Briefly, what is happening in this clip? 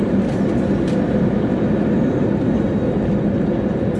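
Jet airliner's engines at takeoff and climb power heard from inside the cabin.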